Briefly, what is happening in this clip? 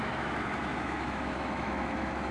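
Dresser motor grader's diesel engine running with a steady, heavy drone.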